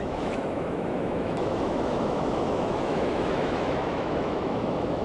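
Ocean surf washing in over the sand in a steady rush, with wind noise on the microphone.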